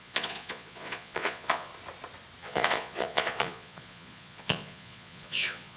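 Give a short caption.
Hard plastic dirt-bike rear fender being handled and offered up to a bike's metal rear frame: scattered clicks, taps and knocks, some in quick clusters.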